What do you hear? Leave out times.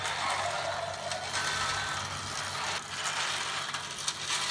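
Toy train on a plastic track set, its small motor giving a steady hum with repeated bursts of plastic rattling.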